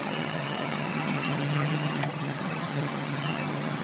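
A few sharp computer-keyboard keystrokes, about five spread over the middle, over steady background noise with a low rumble that swells briefly in the middle.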